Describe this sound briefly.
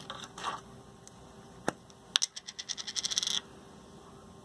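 Small handling noises from opening a red plastic tin of soldering flux: a little scraping, two sharp clicks.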